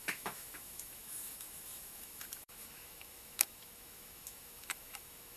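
Scattered light clicks and taps of small tools and plastic switch parts being handled on a wooden workbench, with short gaps of faint room noise between them.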